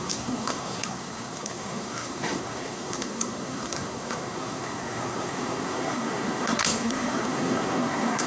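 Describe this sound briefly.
Handling noise from a Window N80 Android tablet being turned in the hands: faint scattered clicks and taps.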